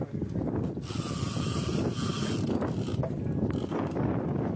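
Fishing reel being cranked to reel in a hooked fish, its gears and ratchet clicking, over the steady rumble of the boat's engine and the wind.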